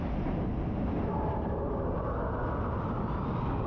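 Expedition Everest roller coaster train running along its track, a steady low rumble with a faint high whine coming in about a second in.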